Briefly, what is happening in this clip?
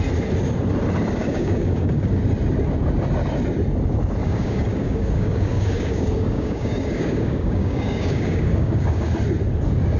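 Loud freight train rolling past, its wagon wheels clicking steadily over the rail joints above a continuous rumble.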